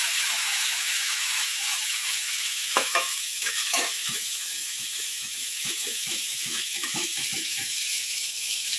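Ground masala paste sizzling as it fries in hot oil in a stainless steel pan, with a spatula stirring it and scraping the pan now and then, most clearly about two and a half and three and a half seconds in.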